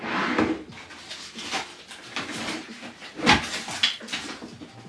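Rummaging through a desk for a paint tube: things shuffling and clattering, with one sharp knock about three and a half seconds in.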